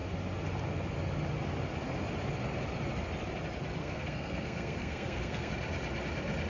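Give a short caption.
Large bus's diesel engine running steadily at idle, a continuous low engine drone.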